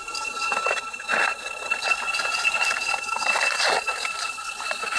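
Fresh leafy wild greens rustling and crinkling as they are handled and pressed into a woven bamboo basket, with irregular small crackles and a louder rustle about four seconds in.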